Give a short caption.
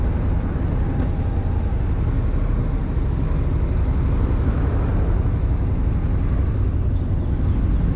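Honda NC750X motorcycle's parallel-twin engine running steadily under way, mixed with road and wind noise.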